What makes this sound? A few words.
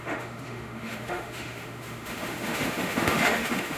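macaw wings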